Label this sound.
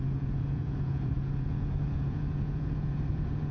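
motorcycle engine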